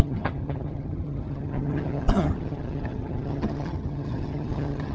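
Boat engine running with a steady low hum, with a short falling cry of a voice about two seconds in.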